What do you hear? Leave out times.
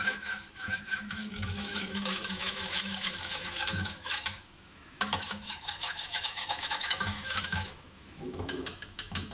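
Wire whisk beating a creamy milk mixture in a stainless steel saucepan, its wires rattling and scraping against the metal pan in quick continuous strokes. Before the whisking settles in there are scattered clinks and taps.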